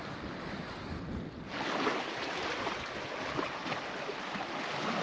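Sea waves washing and surging among rocks. About one and a half seconds in, the sound turns suddenly louder and brighter, with water rushing and splashing close by.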